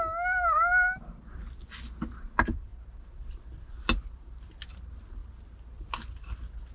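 An animal's wavering call, about a second and a half long, at the start, followed by a few scattered sharp knocks.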